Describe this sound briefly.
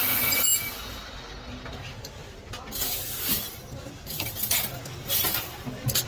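Metal lathe cutting a high-strength steel gear blank.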